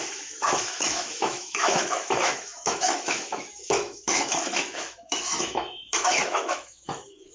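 Spatula scraping and knocking against a steel kadai as prawns are stirred and tossed, in irregular strokes about once or twice a second that stop near the end.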